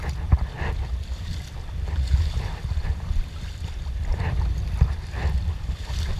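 Sea kayak paddle strokes splashing in the water at a steady rhythm, with wind rumbling on the action camera's microphone.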